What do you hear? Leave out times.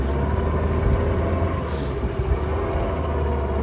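Fishing boat's engine running steadily at low speed, the boat backing slowly in reverse while the net is let out, with a few faint knocks.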